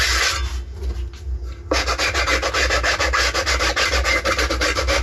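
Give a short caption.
Dry rubbing and scraping of hands working the rim of a freshly re-coned 12-inch loudspeaker, turning and rolling it so the fresh glue spreads round the edge. A dense, rasping run of rapid strokes.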